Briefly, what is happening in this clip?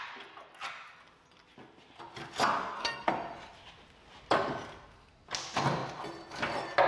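Hand tools on the rusty shock absorber mounts of a truck frame: pliers and a wrench clanking and tapping on metal, with scattered knocks.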